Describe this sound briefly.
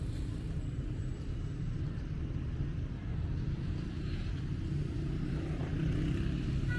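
Street traffic: a steady rumble of cars going by.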